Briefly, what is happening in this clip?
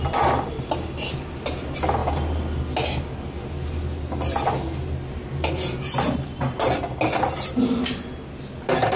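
A metal ladle clinks and scrapes against an aluminium kadai and a steel bowl as fried pieces are lifted out of the oil, with irregular clinks throughout.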